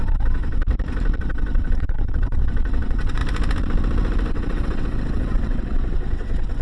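Single-cylinder diesel engine of a two-wheel walking tractor running loud and steady, labouring to pull a trailer loaded with rice sacks out of deep mud.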